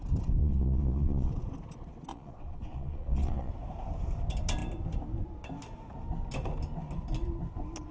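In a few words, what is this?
bicycle ride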